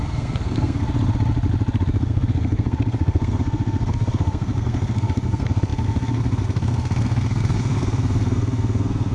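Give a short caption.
Royal Enfield Himalayan's single-cylinder engine running under way on a rough dirt track.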